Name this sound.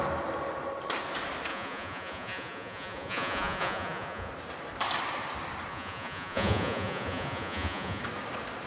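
thumps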